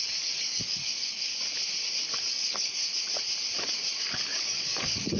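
Cicadas shrilling in a steady high chorus, with footsteps in rubber clogs crunching on loose stones, louder near the end.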